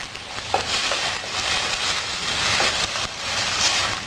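Water poured into a hot steel pot of fried onion and mashed potato, hissing and splashing, while a steel ladle stirs and clinks against the pot a few times, loudest near the end.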